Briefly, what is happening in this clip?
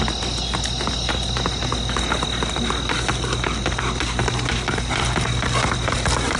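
Paso Fino gelding's hooves on asphalt in its quick, even four-beat gait.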